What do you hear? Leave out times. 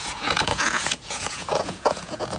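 Pages of a large, glossy-paged art book being turned by hand: paper rustling and sliding in several short rustles.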